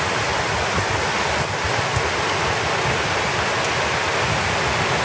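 Heavy thunderstorm rain pouring steadily onto a cornfield and trees, with a low gusting rumble of wind buffeting the microphone.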